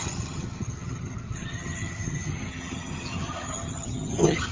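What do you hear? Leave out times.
Traxxas Sledge 6S brushless RC monster truck driving across grass.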